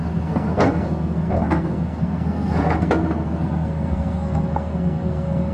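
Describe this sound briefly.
Tata Hitachi tracked excavator's diesel engine running steadily under load as the machine digs. Its steel bucket strikes and scrapes rock several times, giving short sharp clanks and grinding.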